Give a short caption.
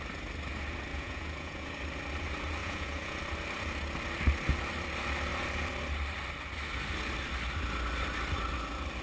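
Sodi rental kart's engine running hard on track, its pitch rising and falling as the kart accelerates out of corners and slows into them, over a steady rush of wind and road noise. A few sharp knocks stand out.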